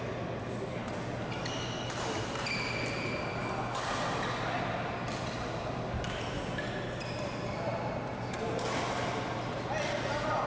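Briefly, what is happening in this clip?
Badminton rally in a large echoing sports hall: rackets striking the shuttlecock with sharp cracks at irregular intervals, and short high squeaks from shoes on the court floor.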